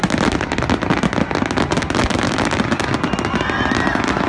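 Fireworks display: a dense, rapid barrage of bangs and crackling from bursting aerial shells and crackle stars.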